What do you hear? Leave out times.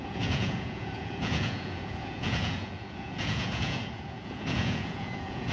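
Double-stack intermodal freight train passing at speed.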